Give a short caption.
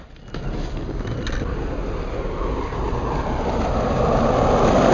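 Skateboard rolling on a paved path, its wheels rumbling, with repeated sharp clacks of the tail popping and the board landing and hitting the ground. The sound drops out briefly a few times where short clips are cut together.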